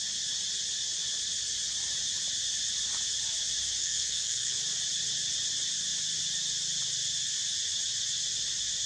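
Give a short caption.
Steady high-pitched chorus of insects.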